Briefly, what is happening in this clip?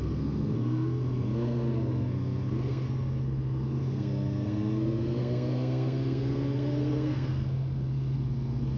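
Sport motorcycle engine and road noise heard from the rider's helmet camera, with a steady low engine drone. The engine note rises and falls in pitch as the bike throttles and shifts.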